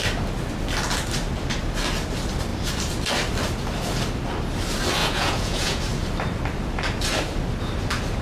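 Hands working on bicycle parts and plastic packaging: scattered light rustles and clicks, with a sharper click about three seconds in and another near the end.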